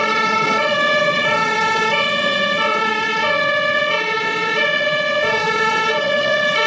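Two-tone emergency siren of an airport fire truck, switching steadily between a low and a high note about every half second.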